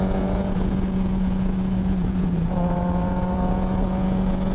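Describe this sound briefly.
Suzuki GSX-R 1000 inline-four engine running steadily under way, heard from on board the moving bike with heavy wind rush.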